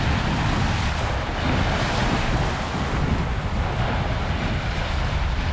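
Choppy water washing and splashing against shoreline boulders, the wash swelling and easing as waves come in, with a heavy wind rumble on the microphone.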